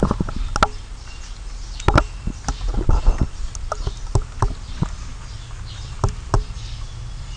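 Scattered clicks and light knocks with faint rustling, from a rat shifting about on wood-shaving bedding in a plastic cage. The two loudest knocks come about one and two seconds in.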